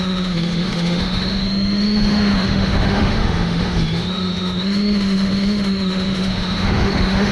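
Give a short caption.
Electric multicopter's motors and propellers running, heard from the camera mounted on it. The hum's pitch wavers up and down with throttle, and a few louder rushing bursts come through.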